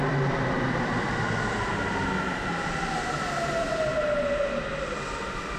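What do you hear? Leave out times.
Namboku Line subway train braking, its motor whine sliding steadily down in pitch as it slows, over a low rumble that fades away.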